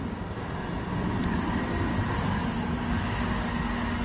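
Class 139 Parry People Mover railcar running slowly past along the platform as it draws in to terminate. It gives a steady low rumble and hum that grows a little louder about a second in, and a held low tone joins about two-thirds of the way through.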